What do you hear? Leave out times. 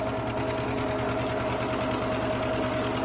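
John Deere 630's two-cylinder engine pulling a plow under load, with a rapid, steady popping exhaust beat.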